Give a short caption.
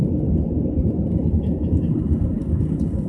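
Airbus A320's jet engines at takeoff power heard inside the passenger cabin: a steady low rumble through liftoff and the initial climb.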